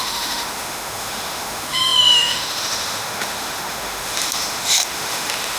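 A cat meowing twice: a faint short meow at the start, then a louder, high meow about one and a half seconds in. Near the end come two sharp clicks, the second one the loudest sound.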